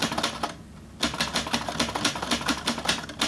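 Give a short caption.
Manual typewriter typing in bursts of keystrokes with short pauses between them. A short ringing ding.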